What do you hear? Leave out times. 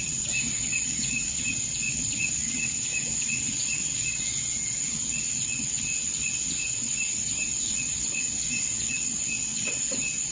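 Outdoor insect chorus.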